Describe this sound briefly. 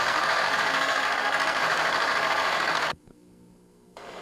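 Diesel engine of a large wheeled feller buncher running steadily and loudly as the machine drives down off a trailer ramp onto pavement.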